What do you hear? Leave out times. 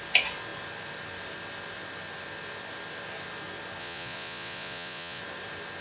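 Keyboard keystrokes.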